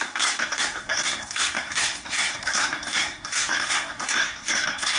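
Hand-held pepper mill grinding black pepper: a steady run of crunching clicks, about four to five a second, as the grinder is twisted.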